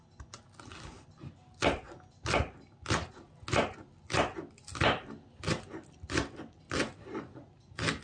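Kitchen knife slicing spring onions on a wooden cutting board: a couple of seconds of softer handling, then steady cuts, each a sharp knock of the blade on the board, about three every two seconds.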